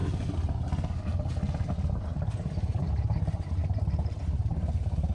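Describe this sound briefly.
A wooden fishing boat's inboard engine running with a steady, low, rapid chugging as the boat pulls away.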